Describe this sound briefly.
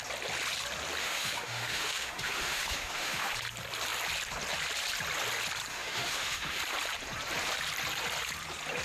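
Small waves washing and lapping on a pebble shore, with footsteps crunching on the pebbles at a walking pace.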